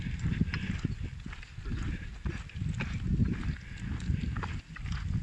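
Footsteps and a pushchair's hard wheels rolling over an asphalt road, giving an uneven clatter of small clicks over a low rumble.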